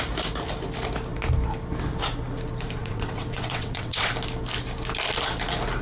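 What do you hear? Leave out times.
Foil trading-card pack wrappers crinkling in short, irregular bursts as the packs are handled and torn open by hand, over a faint steady hum.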